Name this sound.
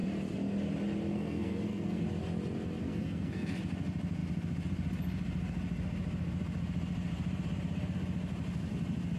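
vehicle engine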